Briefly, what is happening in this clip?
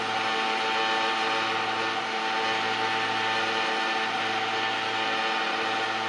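Two Somfy motorised venetian blinds raising together: a steady electric motor hum and whine from the headrails.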